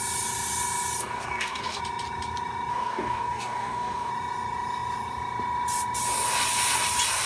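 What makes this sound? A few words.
airbrush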